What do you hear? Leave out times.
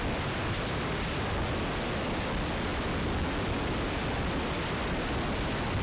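Wind rushing over the microphone of a camera on a mountain bike descending a snow slope at speed, a loud, steady rush of noise that drowns out everything else.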